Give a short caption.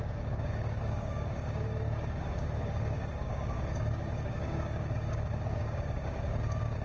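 Motorcycle engine idling steadily in traffic.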